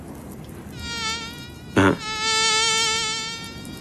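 Mosquito whine in flight, a thin high-pitched buzz that wavers slightly in pitch. It comes in two passes, a short one about a second in and a longer one after a brief sharp sound about two seconds in.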